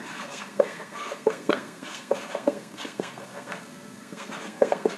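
Marker pen writing on a whiteboard: a string of faint, short strokes and taps as letters are written.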